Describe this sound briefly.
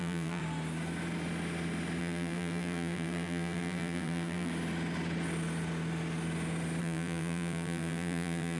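John Deere 110 tractor loader backhoe's diesel engine running steadily at raised revs while it drives the hydraulics for the backhoe boom, which swings and lowers.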